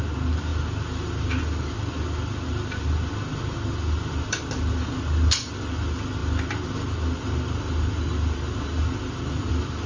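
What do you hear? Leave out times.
A pot boiling uncovered on an induction hob, with a steady hum of several tones. After a cut there is a low rumble with scattered clicks and taps as the pressure cooker's lid handle is fitted and locked.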